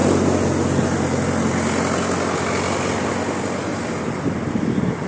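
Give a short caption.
A motor vehicle passing on a road.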